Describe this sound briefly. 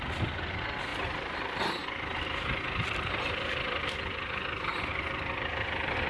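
Belarus 510 tractor's diesel engine running steadily and loud, with a low rumble and a few sharp clicks over it.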